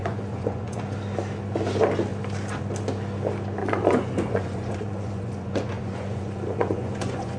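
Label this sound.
metal pans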